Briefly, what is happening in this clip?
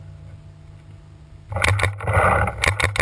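Paintball markers firing in fast strings of sharp pops.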